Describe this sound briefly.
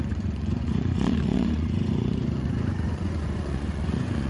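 Small motorcycle engines running at low speed, their pitch rising and falling with the throttle several times.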